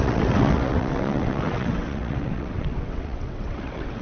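Small ocean waves surging and washing over shoreline rocks, with wind buffeting the microphone. The surge is loudest at the start and eases off.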